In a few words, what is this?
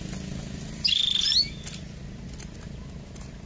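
canary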